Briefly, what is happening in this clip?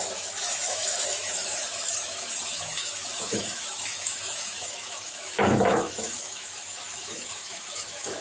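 Sliced onions sizzling in hot oil in a frying pan, a steady hiss.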